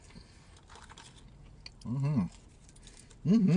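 A man's voice making two short wordless hums, about two seconds in and again near the end, the second rising and falling twice, between faint chewing and mouth sounds as he eats French fries.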